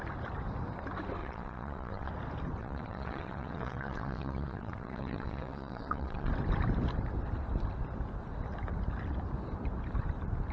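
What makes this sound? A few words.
wading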